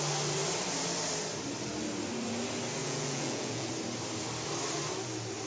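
Several dirt-track race cars' engines running at speed around the oval, a steady drone whose pitch rises and falls as the cars go round.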